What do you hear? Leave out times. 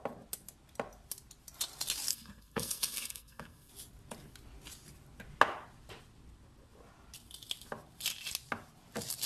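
Garlic cloves being crushed in a hand garlic press: repeated bursts of rapid crackling clicks as the press is squeezed again and again, with short pauses between squeezes.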